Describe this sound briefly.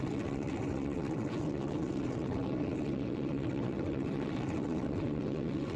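An EMD 567-series Roots-blown two-stroke diesel locomotive engine running steadily while the train is under way, heard close up from the locomotive's roof.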